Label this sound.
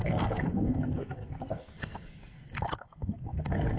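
water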